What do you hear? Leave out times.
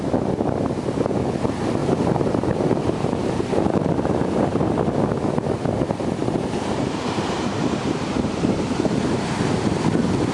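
Ocean surf breaking and washing up a sandy beach, a steady rush of waves, with wind buffeting the microphone.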